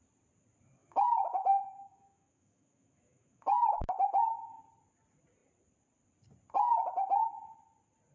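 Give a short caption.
Zebra dove singing.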